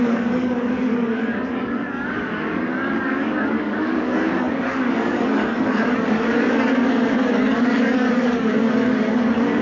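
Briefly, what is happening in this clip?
A field of USAC midget race cars running flat out around a dirt oval, their four-cylinder racing engines blending into one wavering engine note.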